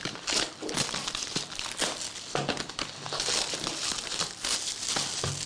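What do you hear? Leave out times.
Plastic shrink wrap on a trading-card hobby box being torn and crumpled: a busy run of sharp crinkles and tearing.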